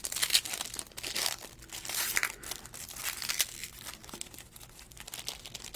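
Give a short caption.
Foil wrappers of 2017 Panini Playoff Football card packs being torn open and crinkled by hand, in irregular bursts of crinkling.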